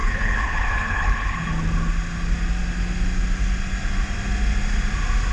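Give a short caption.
Cabin sound of a BMW E36 328is's straight-six engine at track pace, its pitch rising and falling as the driver works the throttle, over a steady bed of road and wind noise.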